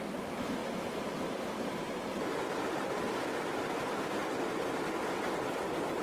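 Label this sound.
river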